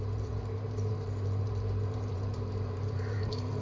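Butter and oil sizzling steadily in a hot kadai while oil is poured in from a bottle, over a steady low hum.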